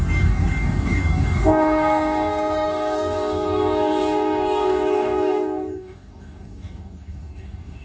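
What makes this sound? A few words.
train horn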